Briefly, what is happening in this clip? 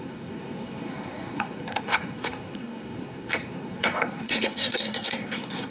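Plastic clicks and snaps of a small plug-in power supply's case being pried apart with a flathead screwdriver.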